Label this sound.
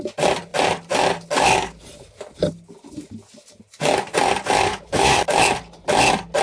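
sewing machine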